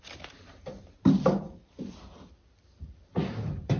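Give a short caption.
Books and folders being handled and slid onto a wooden desk shelf: a few irregular knocks and scuffs with rustling in between.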